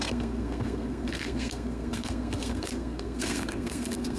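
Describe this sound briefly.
Trading cards handled by hand: faint, scattered crisp slides and clicks of card stock as the cards are flipped through and set down.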